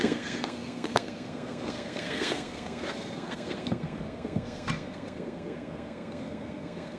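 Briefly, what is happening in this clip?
A patient turning over and shifting on a padded chiropractic table: rustling and rubbing, with a few sharp clicks.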